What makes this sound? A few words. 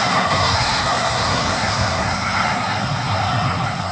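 jet aircraft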